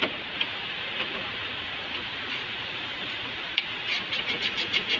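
Hand ratchet wrench clicking as bolts on the radiator support are undone: a few single clicks, then from a little past halfway a run of quick clicks, about five a second, over a steady background hiss.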